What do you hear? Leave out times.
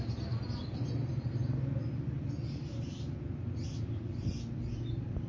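Steel tool scraping and prying in a crack in a motorcycle's steel frame.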